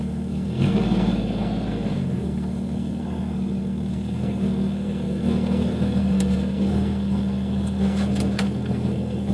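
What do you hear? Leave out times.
1992 Jeep Cherokee XJ's 4.0-litre straight-six, straight-piped from the catalytic converter back, heard from inside the cab while driving.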